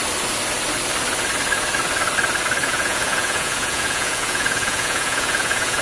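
Vertical milling machine running with the table power feed engaged while the end mill cuts a 3-degree angle on a part held on edge. The sound is a loud, steady hiss, and a faint higher tone joins it about a second in.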